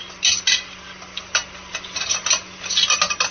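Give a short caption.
A spoon clinking and scraping against a bowl in irregular knocks as soya chaap pieces go into a spiced curd marinade.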